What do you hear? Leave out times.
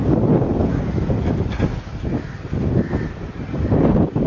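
Wind buffeting an outdoor camera microphone.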